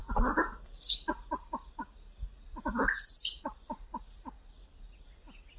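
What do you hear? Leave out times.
Silver pheasants calling.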